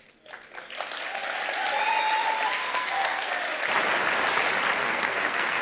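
A large convention audience applauding after the end of a speech. The clapping begins about a second in and builds, and a drawn-out high call from the crowd rises over it about two seconds in.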